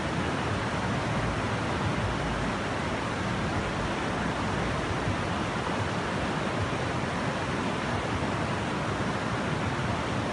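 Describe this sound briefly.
Otún River rapids: shallow water rushing steadily over rocks, an even, unbroken roar.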